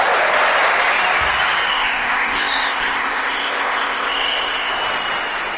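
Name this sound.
audience applause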